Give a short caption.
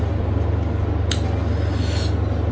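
Fingers scraping and mixing rice and curry on a metal plate, with eating and chewing sounds, over a steady low hum.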